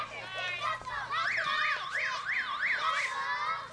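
Spectators shouting and cheering at a football kickoff, with a siren-like wail rising and falling about five times through the middle.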